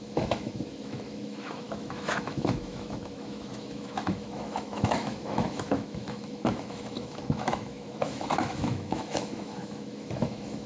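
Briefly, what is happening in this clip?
Paperboard takeaway box being folded and creased by hand, with irregular taps and crackles of card against the table, over a steady faint hum.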